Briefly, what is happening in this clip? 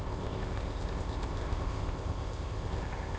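Motorcycle engine running while riding over a loose gravel road, with stones clicking and crunching under the tyres.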